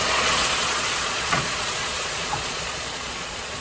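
Marinara sauce hitting hot olive oil and onions in a stainless steel frying pan: a loud sizzle that starts suddenly and slowly dies down. There is a light knock about one and a half seconds in.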